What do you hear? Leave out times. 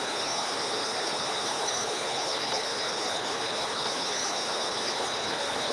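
Night insects chirping outdoors.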